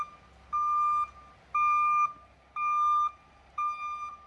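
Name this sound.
backup alarm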